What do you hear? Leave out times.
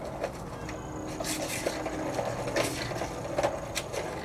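A kitten pawing and scratching at a plastic ring-track scratcher toy.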